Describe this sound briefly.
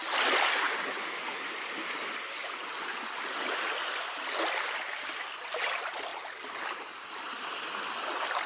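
Moving water.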